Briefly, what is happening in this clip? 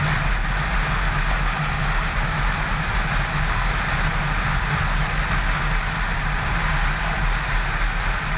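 Yamaha FZ6's inline-four engine droning steadily at highway cruising speed, under a constant rush of wind and road noise.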